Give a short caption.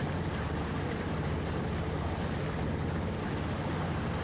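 Engine of the boat carrying the microphone running steadily at cruising speed, a constant low drone.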